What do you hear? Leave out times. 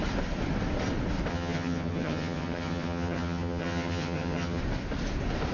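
Freight train of steel open-top hopper cars rolling steadily past: a continuous rumble of steel wheels on rail with a running clatter of clicks and clacks as the wheels pass over the track.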